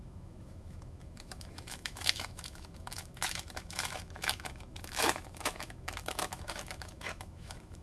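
Wrapper of a Bowman baseball card pack being torn open and crinkled by hand: a run of irregular crackling rustles starting about a second in, loudest in a few sharp crinkles.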